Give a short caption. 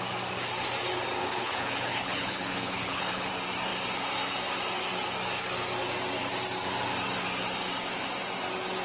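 Kenmore upright vacuum cleaner running on carpet, its steady motor drone shifting slightly in pitch as it is pushed. Scattered sharp crackles of debris being sucked up give the crunch.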